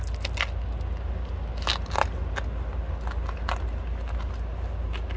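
Scattered clicks and crackling, crunchy rustles as hands and a cloth work in a car's driver footwell, over a steady low rumble; the sharpest clicks come right at the start and about one and a half seconds in.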